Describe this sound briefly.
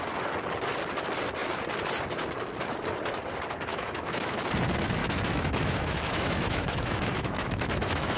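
Wind buffeting the microphone of a small open boat under way: a steady rushing noise.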